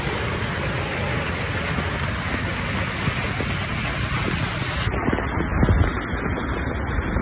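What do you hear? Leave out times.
Waterfall pouring off a dam, heard from right under the cascade: a steady, dense rush of falling water.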